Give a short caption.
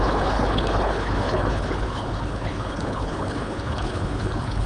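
A steady rushing, rain-like noise that fades gradually, with a few faint scattered ticks.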